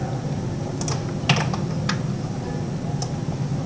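A few faint, scattered clicks from working a computer's mouse and keyboard, about four over the stretch, over quiet room tone.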